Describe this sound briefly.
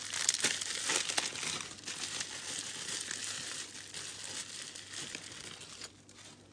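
Plastic bubble wrap crinkling and crackling as gloved hands unwrap a small vinyl figure.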